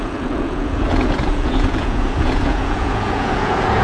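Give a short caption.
Bicycle ride recorded on a GoPro: steady wind and road rumble on the microphone, with short rattles from the bike over the pavement. Passing traffic.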